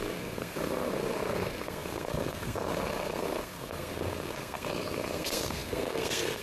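Domestic cat purring close to the microphone, a soft rumble that comes in waves of about a second with short breaks as the cat breathes.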